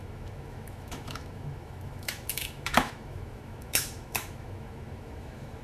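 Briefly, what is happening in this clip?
Snow crab leg shells cracking and snapping as they are broken apart.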